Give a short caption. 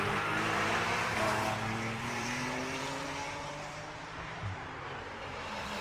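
GT race cars passing one after another at speed.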